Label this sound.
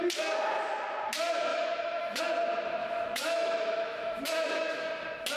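shinai strikes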